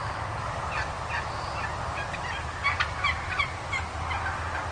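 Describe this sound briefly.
A flock of wild turkeys calling, with gobbles and many short, rapid notes overlapping.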